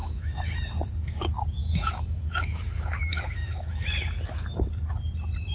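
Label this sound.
monkey chewing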